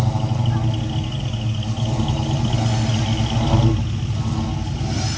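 Engine of a late-1960s Ford F-series pickup running at low speed as it rolls slowly past, a steady low rumble, with other classic cars' engines running in the background.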